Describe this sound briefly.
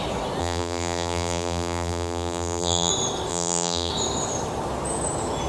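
Birds chirping faintly in the background.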